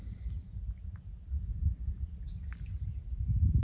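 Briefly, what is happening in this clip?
Outdoor wind rumbling and buffeting on the microphone, with a steady low hum underneath and a few faint bird chirps.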